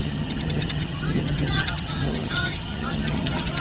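Footballers shouting and calling to each other on the pitch, short distant shouts over a steady low rumble.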